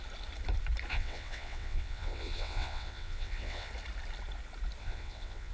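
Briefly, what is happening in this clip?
Kayak moving down a shallow river, with water rippling and splashing around the hull and paddle.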